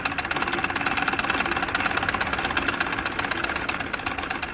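Treadle-powered sewing machine running at speed, its needle mechanism making a fast, even clatter of many strokes a second.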